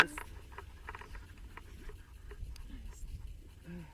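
A single sharp click just after the start, then a low wind rumble on the microphone with faint scattered clicks and rustles of harness and gear being handled.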